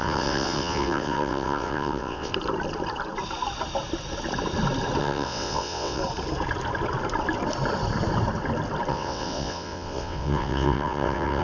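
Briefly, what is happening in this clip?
Scuba regulator breathing heard underwater.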